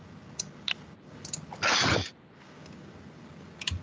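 A few sharp clicks of computer keys or a mouse, then a loud burst of noise lasting about half a second about two seconds in.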